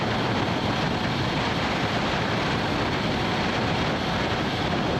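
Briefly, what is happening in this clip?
Steady wind rush buffeting a GoPro Hero 9 microphone as a road bike is ridden along asphalt, an even roar with no breaks.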